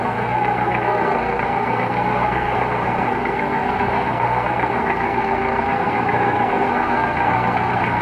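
Small compact tractor's engine running steadily as the tractor is driven along, with a steady higher-pitched whine over the engine drone.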